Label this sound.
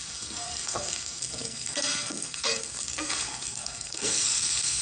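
frying food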